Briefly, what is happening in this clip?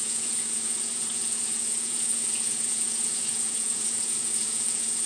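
Breaded catfish nuggets deep-frying in a skillet of hot oil, giving a steady, even sizzle. A faint steady hum lies beneath it.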